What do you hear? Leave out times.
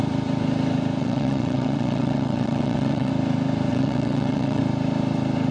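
Ride-on lawn tractor engine running steadily under way, heard up close from the driver's seat as the tractor is driven across grass.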